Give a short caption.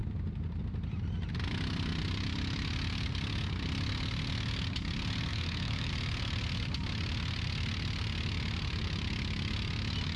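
ATV engine running under way, its pitch rising and falling with the throttle.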